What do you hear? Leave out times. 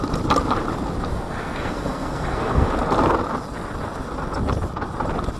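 Wind buffeting an action camera's microphone while a Cube Stereo full-suspension mountain bike descends a dry dirt singletrack. Under it are tyre rumble and frequent short knocks and rattles from the bike over bumps.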